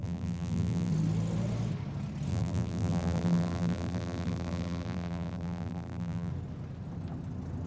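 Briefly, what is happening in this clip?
Mercedes-Benz saloon.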